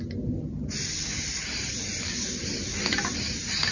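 Aerosol spray can spraying in one long, steady hiss that starts about a second in.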